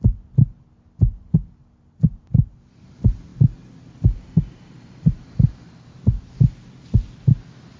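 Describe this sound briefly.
Low, steady thumping beat in a heartbeat rhythm.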